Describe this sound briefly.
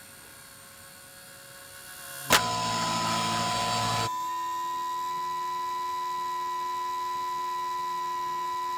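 Electric radio-controlled helicopter's motor and rotors.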